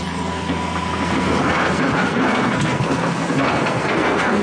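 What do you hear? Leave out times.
Hydraulic excavator's diesel engine running steadily.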